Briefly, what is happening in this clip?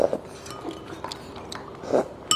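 Tableware clinking and tapping: spoons and chopsticks knocking against ceramic bowls and a clay pot in scattered small clicks, a few with a short ring, with chewing between them.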